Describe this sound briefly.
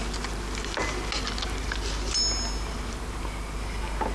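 Palette knife dabbing and scraping thick paint on a canvas: irregular light taps and clicks, with a steady low hum underneath.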